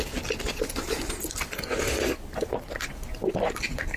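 Close-miked eating sounds: chewing with a steady rhythm of about four soft clicks a second, then a few louder, wetter mouth sounds in the second half.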